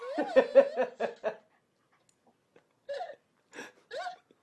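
Laughter in quick, evenly spaced pulses for about a second and a half, then a few short laughing or voice sounds near the end.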